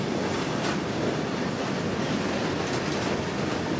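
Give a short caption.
Open-top BOXN freight wagons rolling past close by: a steady rumble of steel wheels on rail with clicks as the wheels pass over rail joints.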